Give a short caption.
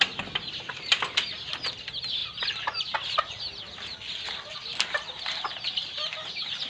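Backyard chickens clucking over a dense, continuous chorus of high, quick chirps.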